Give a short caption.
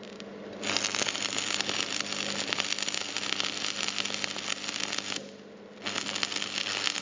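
Stick-welding arc from a budget transformer welder crackling and sizzling steadily. It cuts out suddenly several times.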